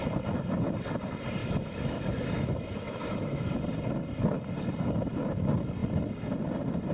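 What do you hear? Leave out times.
A steam-hauled passenger train in motion, heard from a carriage window: a steady rumble of wheels on rail mixed with rushing air.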